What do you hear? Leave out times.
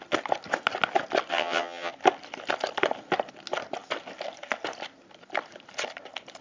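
Plastic mixing stick stirring white glue and borax solution in a clear plastic bowl.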